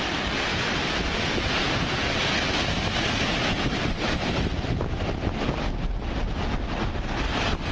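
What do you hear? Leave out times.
Rough storm-driven ocean surf breaking and washing up the beach, with gusty wind buffeting the microphone.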